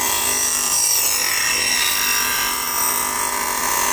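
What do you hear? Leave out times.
Small bench grinder's thin wheel grinding the edge of a carbide-tipped planer blade: a loud, high-pitched grinding hiss. It comes in three long spells, and between them it drops to a quieter steady running as the blade comes off the wheel.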